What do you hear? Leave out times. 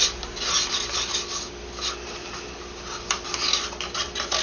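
Wooden craft sticks stirring mica powder into soap batter, scraping against the sides of plastic pour cups.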